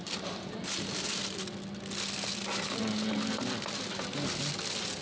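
Paper fast-food bag crinkling and rustling as the food inside is handled, with two sharp clicks about two-thirds of the way through.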